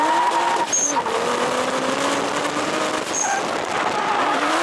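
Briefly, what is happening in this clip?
Twin-turbo 3.8 V6 of a G35 coupe drift car, a Genesis Coupe engine swap, revving up and down hard while drifting, with tyres screeching.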